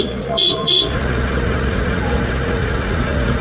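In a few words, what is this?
car horn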